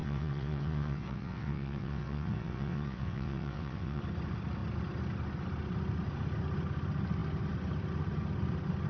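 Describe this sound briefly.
Motorcycle engine running steadily while riding, with wind rushing over the microphone.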